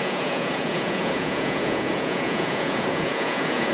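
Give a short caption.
F/A-18 jet engines running on an aircraft carrier's catapult.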